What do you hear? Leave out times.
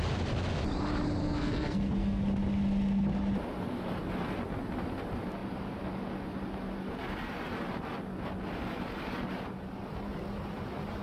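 Jet ski engine running at speed with water rushing and spraying from the wake, and wind buffeting the microphone.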